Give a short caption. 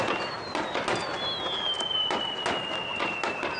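Aerial fireworks display: shells bursting in quick succession with sharp bangs and cracks over a continuous crackle.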